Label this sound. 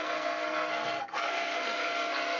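cutting machine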